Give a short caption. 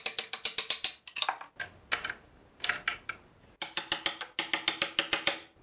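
A flat screwdriver prying and scraping the old, dried-out wooden handle scale off the steel tang of an axe held in a vise.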